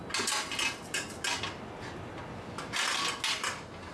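Metal parts of a Jumbo Joe kettle grill clinking and clattering against each other as hardware is fitted into the lid by hand: several short clusters of sharp metallic clicks.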